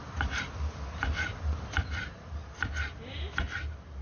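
Kitchen knife slicing through a green sweet pepper onto a wooden chopping board: a sharp tap on the board with each stroke, in a slow, even rhythm of about five strokes.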